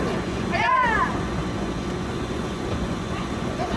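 A single high-pitched squeal from one of the teens, rising then falling in pitch about a second in, over steady outdoor background noise.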